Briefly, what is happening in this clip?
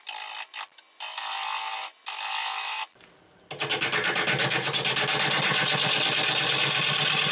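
Turning tool cutting a spinning, lopsided spalted ash bowl blank on a wood lathe. Short spells of cutting stop and start abruptly.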